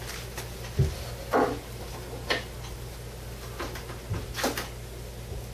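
Metal utensil clicking and knocking against a metal roasting pan while toothpicks are pulled from roasted ducks: a handful of scattered clinks, the sharpest about one and a half seconds in, with a duller thump just before it.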